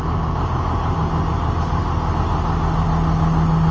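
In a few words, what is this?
diesel train engine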